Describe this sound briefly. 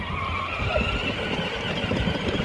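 Electric drive motors and plastic gearboxes of a child's battery-powered ride-on Ford Ranger toy truck, whining steadily as it drives across the grass.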